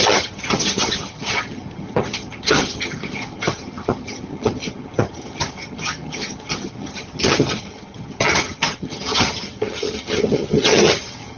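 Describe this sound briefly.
Cardboard box and plastic wrapping being handled and cut open: irregular crinkling, rustling and scraping, with several louder bursts of crackle.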